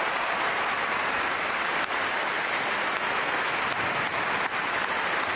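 Concert audience applauding: a crowd's steady, even clapping.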